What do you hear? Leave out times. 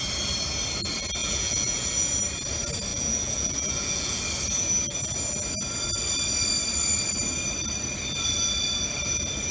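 Freight train of hopper wagons rolling past, a steady rumble of wheels on rail with several high, steady squealing tones from the wheels.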